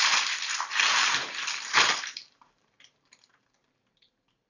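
A plastic shipping bag crinkling and rustling as it is waved and handled, for about two seconds, then it stops abruptly; a few faint ticks follow in near silence.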